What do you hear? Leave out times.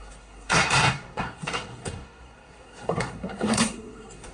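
Dishes and cutlery being handled and set down.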